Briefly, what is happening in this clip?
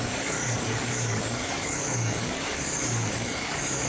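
Mitsubishi Canter truck's diesel engine running with its engine bay open while being tuned.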